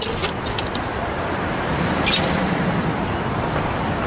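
Steady background noise, with a couple of faint clicks near the start and one short, sharp hiss a little over two seconds in.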